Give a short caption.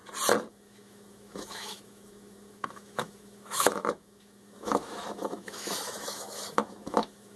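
Small hard-plastic toy pieces being handled and set down on a plastic playset and table: scattered light clicks and knocks at irregular moments.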